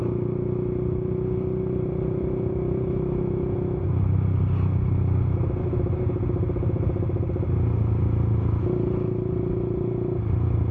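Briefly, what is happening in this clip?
Motorcycle engine running steadily under riding, its note briefly breaking and changing a few times. A low rumble swells and fades underneath.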